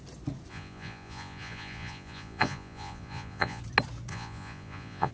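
Stone pestle pounding and grinding a wet chili paste in a stone mortar: a handful of sharp stone-on-stone knocks at uneven intervals, with soft wet mashing between them.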